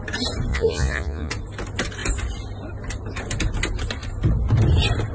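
Scattered light clicks and taps as an Alaskan malamute shifts about inside a wire pet pen on wooden decking, with a louder muffled sound near the end.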